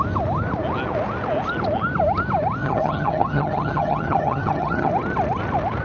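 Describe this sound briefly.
Vehicle siren in a fast yelp.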